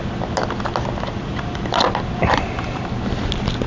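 A clear plastic clip-lid food container is handled and its lid unclipped and lifted open: a few sharp plastic clicks and crackles, the loudest about halfway through.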